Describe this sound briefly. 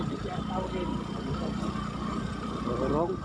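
Motorcycle running along a rough unpaved road, its engine and road rumble mixed with wind on the microphone.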